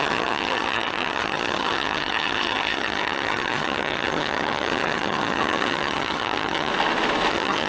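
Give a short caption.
US Coast Guard MH-60 Jayhawk helicopter hovering low overhead, its rotor and turbine engines making a loud, steady noise.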